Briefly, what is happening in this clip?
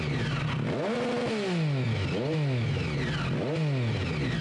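Triumph Tiger 1050 Sport's inline-three engine through a GRmoto X Series low-level aftermarket exhaust, revved over and over.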